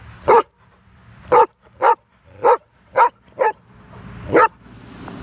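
Large white dog barking: seven short, sharp barks over about four seconds, the last a little apart from the rest. They are play barks, given while the dog crouches in a play bow. A quieter steady rustle follows near the end.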